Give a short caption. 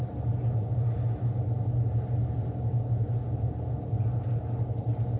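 Spray booth fan running with a steady low hum, with a few sharp clicks and crinkles as binder clips and a mesh stencil wrap are taken off a painted lure.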